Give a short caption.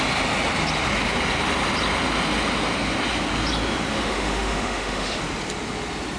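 Articulated city bus driving past close by.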